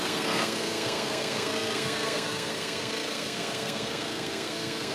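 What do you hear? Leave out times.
Small petrol-engined hot-air balloon inflator fan running at a steady hum.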